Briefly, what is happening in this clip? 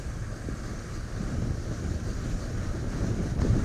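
Wind buffeting the microphone of a handlebar-mounted camera on a fat-tire e-bike riding along a packed snow trail: a steady, uneven low rumble with no voice.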